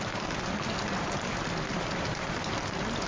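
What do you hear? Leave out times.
Calm, steady rain: an even hiss with many small, sharp drop ticks scattered through it.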